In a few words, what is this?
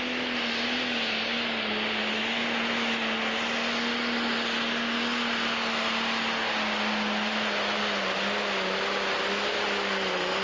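tractor engine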